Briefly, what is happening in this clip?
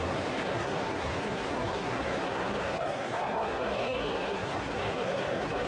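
Swimming-race ambience: a steady wash of water splashing from swimmers' strokes under crowd chatter.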